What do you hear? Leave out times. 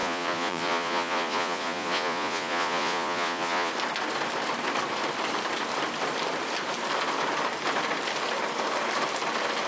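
Hailstorm: hail and heavy rain pelting down outside, a steady dense hiss full of fine ticks from stones striking hard surfaces.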